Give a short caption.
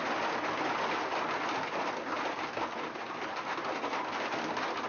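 Heavy cloudburst rain pouring down in a dense, steady hiss.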